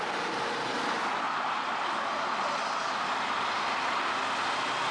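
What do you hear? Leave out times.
Semi-trucks and cars passing on a highway.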